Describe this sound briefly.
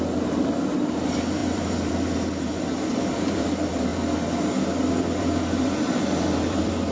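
LET L-410 turboprop's Walter M601E engine and propeller running steadily, heard from inside the cabin.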